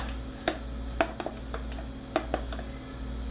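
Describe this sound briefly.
Spatula clacking against a plastic container and a non-stick pot as pieces of raw chicken are scraped and dropped in for browning.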